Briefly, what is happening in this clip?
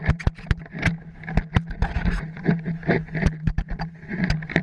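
Wind rushing over a camera mounted on a kitesurfing kite. After it comes a run of sharp, irregular snaps and rattles over a steady low hum.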